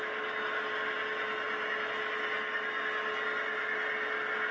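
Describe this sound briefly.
Model diesel locomotive's DCC sound decoder playing a steady diesel engine running sound through the model's small speaker, with a constant droning tone.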